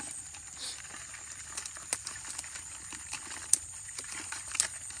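Scattered sharp taps and light rattling as fish are shaken out of a woven bamboo fish trap into a plastic bucket, with a steady high hiss underneath.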